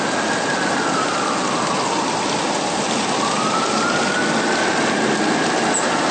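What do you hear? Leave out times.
A siren wailing.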